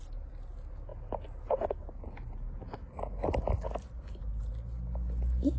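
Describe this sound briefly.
A small pet chewing and crunching lettuce leaves through cage bars.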